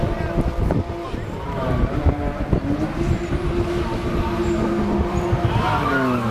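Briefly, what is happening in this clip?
Two drift cars, a Nissan 200SX and a BMW, sliding in tandem with their tyres squealing and skidding. Both engines rev hard.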